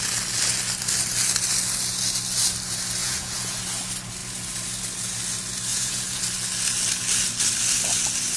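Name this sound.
shredded paper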